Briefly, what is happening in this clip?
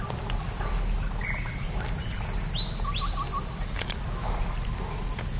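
Steady high-pitched drone of insects.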